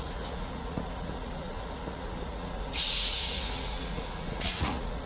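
Metro-North M7 electric railcar running, heard from inside its restroom as a steady rumble, with a short burst of hissing air about three seconds in and a couple of knocks near the end.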